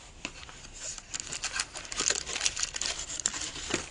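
Packaging crinkling and rustling as a new replacement thermostat is unwrapped by hand: many small irregular crackles.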